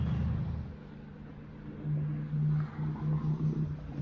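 Wind buffeting the microphone while riding an electric unicycle along a paved path. There is a low rumble that eases about a second in, then a steady low hum that comes back about two seconds in and stutters on and off near the end.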